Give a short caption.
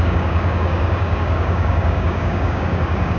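Steady low drone of an idling train at a station.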